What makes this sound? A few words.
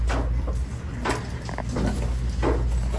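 spray bottle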